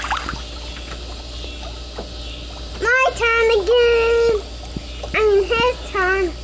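Pool water splashing as a child swims, right at the start. Then a child's high-pitched voice in two stretches of drawn-out tones, about three and five seconds in, louder than the splash.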